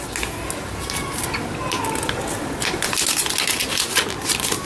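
A small folded paper leaflet being unfolded and handled, giving crisp crackles and sharp clicks. They are busiest from about three to four seconds in.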